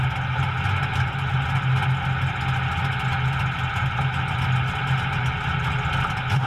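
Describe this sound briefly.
A 1200-horsepower mega mud truck's engine running hard at high throttle, heard from inside its roll-caged cab.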